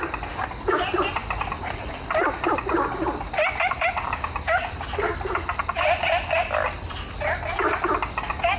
Fuyang Eco Park, Taipei City - Frog sound
In the park, Frog sound
Zoom H2n MS+XY
Taipei City, Taiwan, 5 July 2015, ~19:00